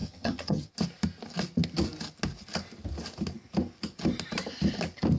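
Homemade glitter slime squished and poked by hand: a quick, irregular run of short wet squishes.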